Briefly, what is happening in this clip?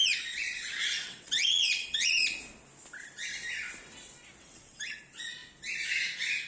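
Cockatiels chattering and calling over and over in a colony aviary.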